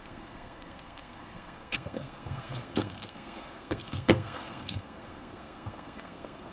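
Scattered light clicks and taps of food being handled around a small glass bowl: apple pieces set into yogurt and a spoon touching glass. The taps come in small clusters, and the loudest is about four and a half seconds in.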